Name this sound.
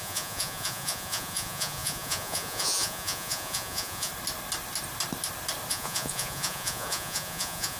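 timer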